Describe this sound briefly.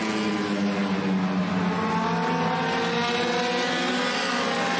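Several four-cylinder dirt-track race cars running together, their engines overlapping and rising and falling in pitch as they accelerate and back off around the oval.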